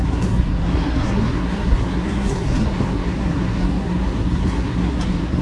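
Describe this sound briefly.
A sailboat's engine running steadily while motoring under way, with wind buffeting the microphone.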